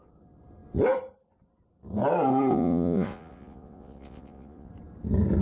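Pet dog 'talking back' with short vocal calls: a brief rising-and-falling call about a second in, then a longer, rougher, lower call, and a shorter low one near the end.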